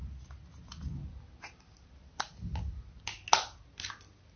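Snap-on lid of a small plastic slime cup being pried off with the fingers: several short plastic clicks, the loudest about three and a half seconds in as the lid pops free, with soft handling rustle between them.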